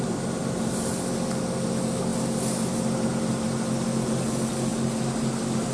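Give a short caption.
EF63 electric locomotive standing with its auxiliary machinery running: a steady hum with several held low tones, and a few faint brief high hisses.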